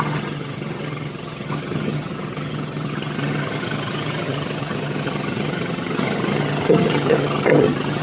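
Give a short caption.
Small boat engine running steadily and growing gradually louder.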